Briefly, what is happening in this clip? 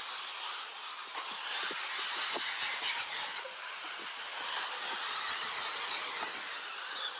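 RC off-road cars running on a dirt track: a loud, steady, high-pitched hiss of motors and tyres on dirt, with small scattered clicks.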